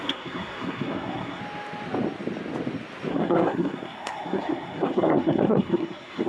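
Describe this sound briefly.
Breeze rushing over the microphone on an open boardwalk, swelling in gusts.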